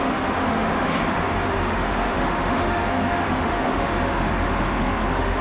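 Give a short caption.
Diesel multiple-unit trains running in a station: a steady engine drone and rumble with a constant low hum.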